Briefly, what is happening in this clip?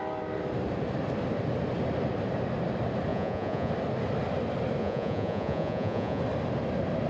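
Kansas City Southern freight locomotive's air horn sounding a chord in two long blasts.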